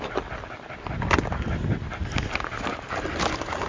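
A dog panting in quick, uneven breaths, with a low rumble joining in about a second in.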